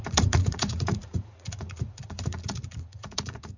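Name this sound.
keyboard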